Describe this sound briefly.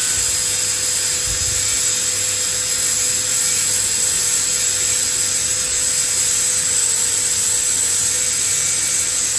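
High-speed dental handpiece running steadily with a high whine and hiss, its chamfer bur grinding the axial wall of a plastic typodont molar to cut a chamfer finishing line.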